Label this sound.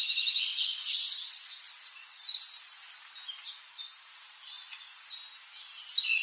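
bird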